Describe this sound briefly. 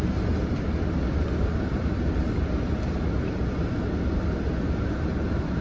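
Steady low rumble of a stationary car idling, heard from inside its cabin.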